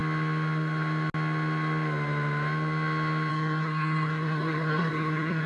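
An outdoor airship's thrust motors heard through its onboard camera: a steady hum made of several pitched tones, dipping slightly in pitch for under a second about one and a half seconds in as motor speed changes. A single sharp click about a second in.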